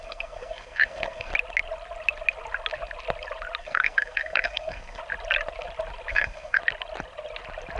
Soundscapes > Other
Subject : Hydrophone recording of Ruisseau de Caussels. A little down a riffle. Date YMD : 2025 October 06 Location : Albi 81000 Tarn Occitanie France. WIth a DIY piezoelectric hydrophone. Weather : Nice sunny day. Low to no wind. Processing : Trimmed and normalised in Audacity. Notes : Thanks to Felix Blume for his help and instructions to build the microphone, and Centre D'art le Lait for organising the workshop to build the DIY hydrophone. Note Rivers are low. Tarn probs has 1m less and Ruisseau Caussels some 30cm less.